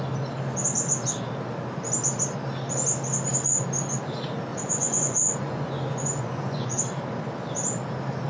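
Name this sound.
bird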